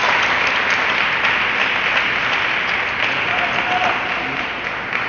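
Crowd applauding after a point is won in a table tennis match: steady clapping that eases slightly toward the end.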